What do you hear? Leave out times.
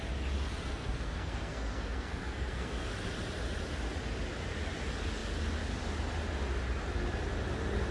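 City road traffic: a steady rumble of cars that slowly builds.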